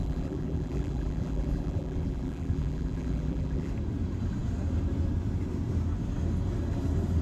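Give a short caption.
Freight train rolling through a grade crossing: the tank cars and hoppers make a steady low rumble on the rails.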